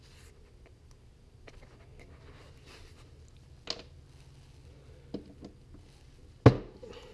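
Scattered small clicks and taps of cut cotter pins and a screwdriver on a wooden workbench as a pin's legs are pried apart, with one sharp knock about six and a half seconds in, over a faint low hum.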